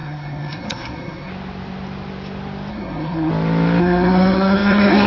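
Sport motorcycle engine accelerating hard toward the listener on a race track, one long note climbing steadily in pitch and growing louder as it approaches. A brief sharp click about a second in.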